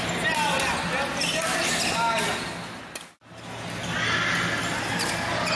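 Indoor badminton rally: sharp racket strikes on the shuttlecock and footwork on the court, with players' voices and a steady low hum beneath. The sound drops out for a moment a little past halfway, then the same kind of play resumes.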